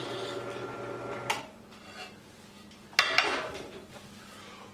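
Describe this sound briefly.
Benchtop drill press running, a 1/2-inch cobalt bit cutting a hole through heavy-gauge black steel pipe.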